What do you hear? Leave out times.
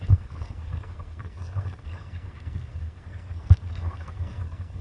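Water splashing and lapping against a sea kayak's hull as it is paddled across choppy open water, with wind buffeting the microphone as a low fluttering rumble. A few sharper slaps or knocks stand out now and then.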